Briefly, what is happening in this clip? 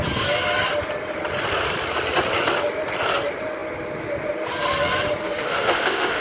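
Tracked forestry harvester at work.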